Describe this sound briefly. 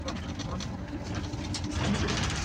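Bus engine running while driving, heard from the cab with road noise. Its drone holds steady.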